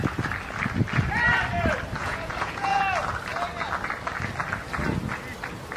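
Men's voices calling out across an outdoor cricket field in short shouts, with a few low thumps in between.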